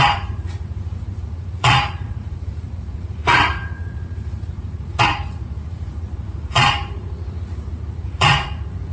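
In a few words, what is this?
bearing puller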